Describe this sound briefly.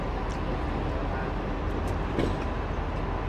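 Steady outdoor urban background noise: an even low hum with faint distant voices and a few faint clicks.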